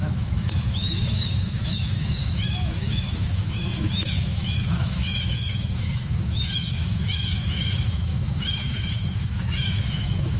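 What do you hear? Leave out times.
Outdoor forest ambience: a steady high-pitched drone over a low rumble.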